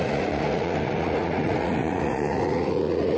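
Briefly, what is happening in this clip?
Steady diesel engine drone of an Escorts single-drum soil compactor roller driving over graded earth fill, with a motor grader running behind it.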